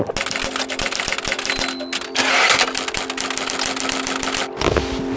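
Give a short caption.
Manual portable typewriter (a Continental) being typed on.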